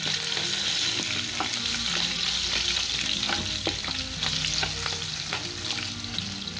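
Hot oil and ghee sizzling in a kadhai with a spice tempering of cumin, mustard seeds, green chilli and bay leaves, the mustard seeds crackling with many small pops. Near the end a wooden spatula stirs the spices through the oil.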